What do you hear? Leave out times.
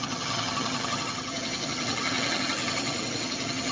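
Wood lathe running with a steady motor hum while a turning chisel cuts into a spinning apple-wood blank, a hissing scrape of shavings coming off.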